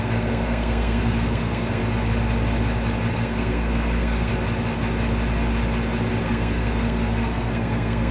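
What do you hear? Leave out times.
Steady low machine hum with a slow, regular throb, and a few faint ticks.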